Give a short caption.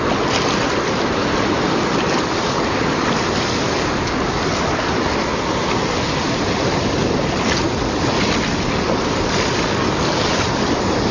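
Ocean surf washing continuously into the shallows, with wind on the microphone.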